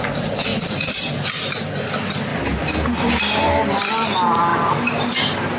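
Wooden clothes hangers clacking against one another and scraping along a clothes rail as garments are pushed aside one by one, in many irregular sharp clicks.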